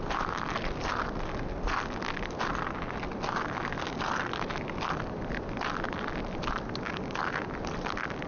Latvia, Kolka, a walk on a beach
14 August 2012